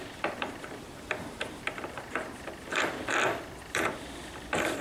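Light metallic clicks and scrapes of a cutting disc and its flange nut being handled by hand on an angle grinder's threaded spindle, a dozen or so small clicks with a few louder scrapes past the middle.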